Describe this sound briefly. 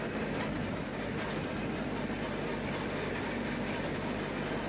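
Tractor-driven orchard powder duster (blower type) running steadily, blasting powder out. A continuous rush of air with an even hum underneath, the tractor's engine running along with it.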